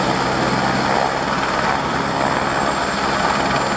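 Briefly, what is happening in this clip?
Airbus AS350 B3e (H125) helicopter running steadily, its Safran Arriel 2D turboshaft giving a steady high whine over the fast beat of the main rotor.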